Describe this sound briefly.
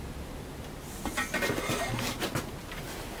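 Small metallic clicks and rattles of a fire-extinguisher valve head, with its pressure gauge and hose, being handled and fitted onto the stainless steel canister that serves as a homemade engine pre-oiler.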